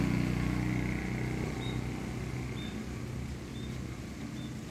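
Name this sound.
vehicle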